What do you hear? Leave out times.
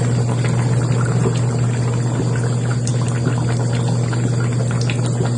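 Noodle broth simmering in a large aluminium pan over a steady low hum.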